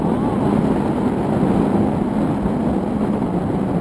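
Wind noise on a camera microphone in flight on a tandem paraglider: a loud, steady, low rumble.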